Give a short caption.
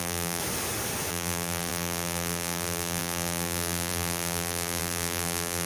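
Bogatha waterfall in heavy monsoon flow: a steady rush of falling water across a wide cascade.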